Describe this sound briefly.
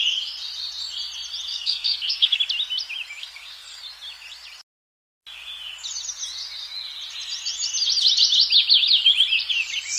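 Small songbirds chirping and trilling.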